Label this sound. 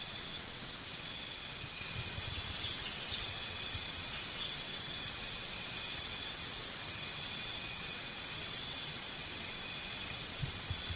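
insects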